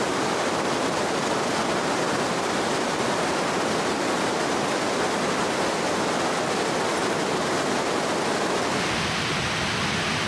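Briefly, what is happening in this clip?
Steady rush of mountain-stream water, the Oirase River flowing over rocks.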